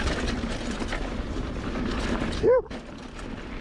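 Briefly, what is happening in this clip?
Mountain bike riding fast down a dirt trail: a steady rush of wind and rolling noise.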